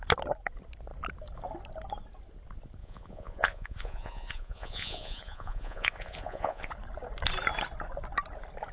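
Pilot whales vocalising underwater: four short whistle-like calls that waver in pitch, from about three and a half seconds in, over a running series of sharp clicks.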